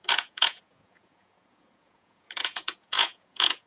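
Scattered clicks at a computer's mouse and keyboard: two quick clicks at the start, a short run of clicks about two and a half seconds in, then two more.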